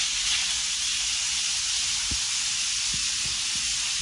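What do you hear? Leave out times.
N scale model trains running on plastic roadbed track: a steady hissing whir from the small motors and rolling wheels.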